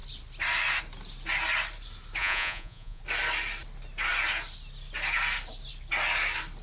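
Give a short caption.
Milk squirting into a bucket as a cow is milked by hand.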